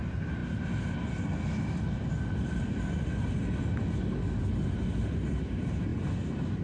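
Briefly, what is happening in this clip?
Freight train cars rolling past at speed.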